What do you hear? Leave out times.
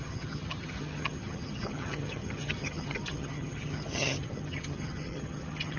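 Hands eating chicken curry and rice from paper plates: soft clicks and squelches of fingers tearing chicken and mixing rice, over a steady outdoor hiss with a constant high tone.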